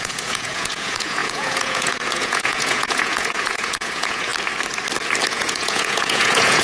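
A crowd applauding: a steady wash of clapping with many sharp individual claps close by, swelling a little near the end.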